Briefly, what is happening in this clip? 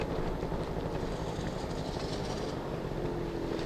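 Yamaha Aprio 50cc two-stroke scooter engine running steadily as the scooter rolls along at low speed.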